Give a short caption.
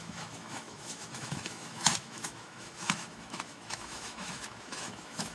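Tightly sealed plastic packaging being picked at and torn open by hand: irregular crinkling and crackling with scattered sharp clicks.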